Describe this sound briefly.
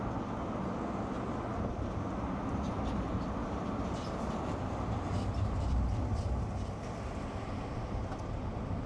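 Car driving on a highway: steady tyre and road noise with wind rush.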